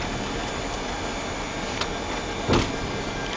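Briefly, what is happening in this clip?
Steady cockpit noise of a Boeing 737 taxiing.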